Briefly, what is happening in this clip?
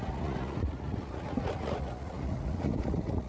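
Steady rumble of a moving vehicle on the road: engine and road noise mixed with wind buffeting the microphone.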